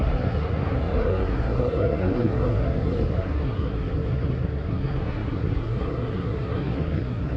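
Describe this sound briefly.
Motorcycle riding in town traffic, heard from the rider's seat: the engine runs steadily under a dense low rumble of wind on the microphone.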